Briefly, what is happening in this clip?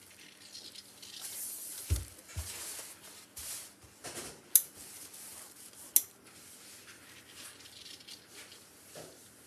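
Steam iron pressing seams on cloth, with hands smoothing the fabric.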